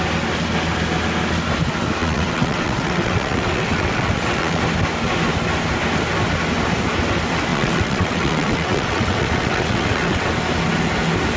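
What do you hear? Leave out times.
Tractor's diesel engine running under way.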